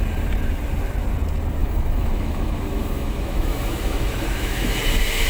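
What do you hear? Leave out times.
Car engine and tyre noise while driving on a road, a steady low drone.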